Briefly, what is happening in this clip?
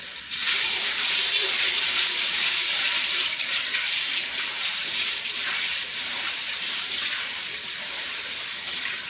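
Kitchen tap running into a stainless-steel pot of dried black beans while a hand swirls them, rinsing the beans before cooking.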